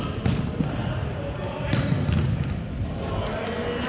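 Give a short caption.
Indoor soccer game on a wooden sports-hall court: distant player shouts and the thuds of the ball being kicked and bouncing, echoing in the large hall.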